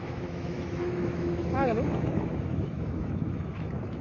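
A motor vehicle's engine hums steadily, with wind rumbling on the microphone; the engine hum fades out about two and a half seconds in.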